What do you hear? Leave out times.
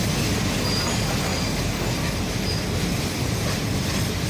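Freight train of ballast hopper wagons rolling past close by behind a diesel locomotive, wheels clattering over the rail joints with brief high squeals.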